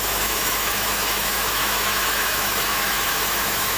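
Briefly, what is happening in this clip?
Band saw running and cutting through a large wooden timber, a steady machine noise. It switches abruptly several times between a louder passage with a deep hum and a lighter, hissier one.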